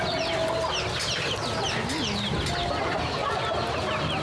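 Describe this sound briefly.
Village chickens clucking.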